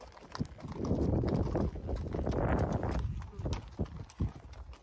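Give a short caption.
Haflinger horses walking on a gravel track, their hooves clip-clopping in a steady rhythm, heard from the saddle.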